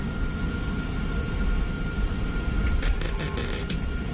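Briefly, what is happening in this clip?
MIG welder arc sizzling steadily as a patch is welded into sheet-metal body panel.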